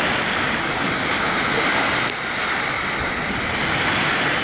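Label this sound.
ocean waves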